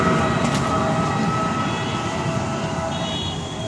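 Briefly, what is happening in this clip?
Roadside traffic noise with people's voices in the background.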